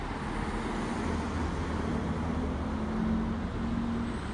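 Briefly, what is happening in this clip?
Road traffic at a junction: diesel buses and cars driving past with engine hum and tyre noise.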